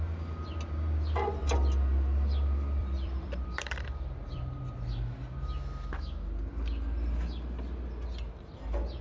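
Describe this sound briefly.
A few sharp metal clanks and knocks as the motor is worked off the hinged motor mount of a Craftsman contractor table saw.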